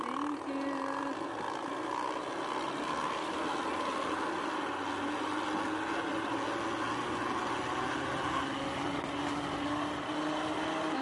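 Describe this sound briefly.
Small engine of a rail trolley running as it travels along the track.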